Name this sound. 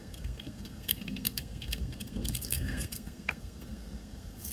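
tweezers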